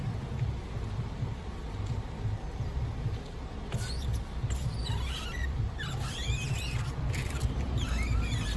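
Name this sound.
squeegee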